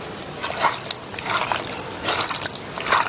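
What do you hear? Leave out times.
A bare hand squelching raw prawns through a wet, oily spice paste in a clay pot.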